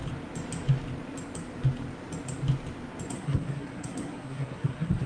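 Computer keyboard and mouse clicking: about a dozen short, irregular clicks while a curve is extruded point by point in Blender.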